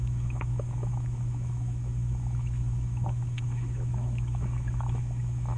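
Underwater sound from a submerged action camera: a steady low hum with scattered small clicks and pops.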